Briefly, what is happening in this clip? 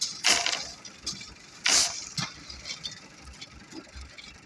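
Crushed stone tipped and shovelled from a tractor trolley onto the road bed, each load landing as a short rattling crash, about ten of them at irregular intervals.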